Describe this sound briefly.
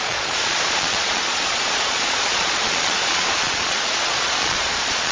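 Waterfall and cascades rushing over large boulders: a steady, dense wash of white water.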